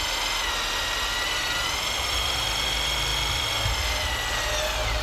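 Radio-controlled scale Komatsu PC490 excavator at work, its hydraulic pump motor giving a steady high whine as it digs. The whine's pitch rises slightly midway and dips again near the end.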